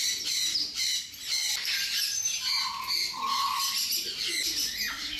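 Many parrots screeching and squawking at once, a dense run of harsh, high overlapping calls, with two short lower notes about halfway through.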